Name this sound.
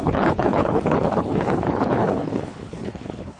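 wind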